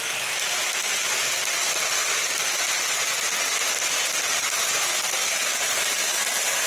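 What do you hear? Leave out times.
Model trains running on a layout: a steady high-pitched rattling hiss of small wheels on track that swells and fades.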